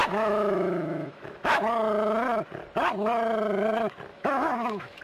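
Small terrier barking at a snake in long, drawn-out barks: three of about a second each, then a shorter one.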